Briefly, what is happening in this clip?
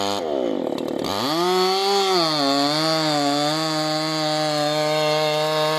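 Maruyama 5100 two-stroke chainsaw (3.8 hp) running at high revs while cutting through thick firewood logs.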